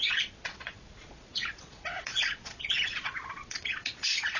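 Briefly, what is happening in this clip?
Budgerigars chattering and warbling nonstop: a fast, jumbled stream of chirps, clicks and harsh squawks.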